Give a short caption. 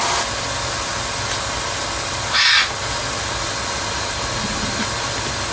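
Eclectus parrots calling over a steady hiss.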